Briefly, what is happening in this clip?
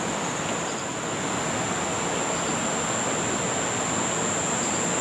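Steady rush of river water flowing past rocks, with an insect's thin, high, steady buzz on top.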